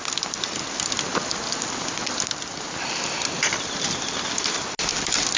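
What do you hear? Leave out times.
Swedish torch log fire crackling, with scattered sharp pops over a steady hiss of burning.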